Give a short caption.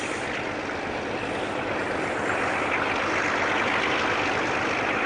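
Silverton Alco diesel-electric locomotive hauling a short train of galena ore wagons as it approaches, its engine working under load and growing steadily louder.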